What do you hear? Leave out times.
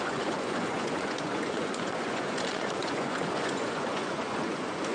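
Swollen, muddy river in flood rushing steadily past.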